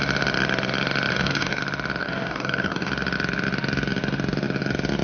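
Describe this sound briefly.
Engine of a radio-controlled scale Cessna 182 model airplane running steadily at high power.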